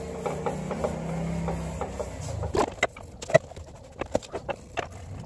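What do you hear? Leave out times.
Metal burner parts being scrubbed with a scouring pad and handled on a wooden table: rubbing and scraping.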